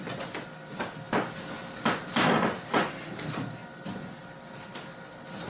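Shoes stepping and sliding across a wooden plank floor during waltz steps: a series of irregular soft knocks and scuffs.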